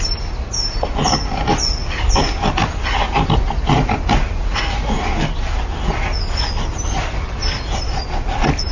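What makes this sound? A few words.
scraping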